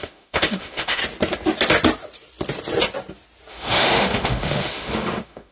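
Handling sounds from a trading-card box and its packs: scattered clicks and knocks, a sharp clatter a little past one and a half seconds in, then about a second and a half of rustling.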